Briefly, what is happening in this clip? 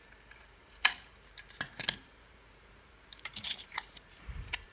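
Small clicks and taps of stiff card 3D-puzzle pieces being handled and pushed together, scattered and irregular.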